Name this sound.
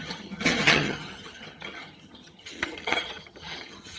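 slurping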